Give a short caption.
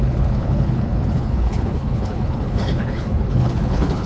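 Scania bus under way on the road: a steady, low engine drone mixed with road rumble.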